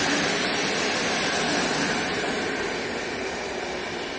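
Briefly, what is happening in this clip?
Electric-locomotive-hauled passenger train passing along the platform at speed.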